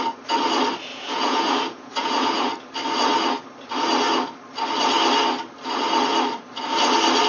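Hand thread chaser cutting threads into a wooden box spinning on a lathe: a rasping scrape repeated about ten times, a little under once a second, as the chaser is swept across the wood again and again to deepen the thread.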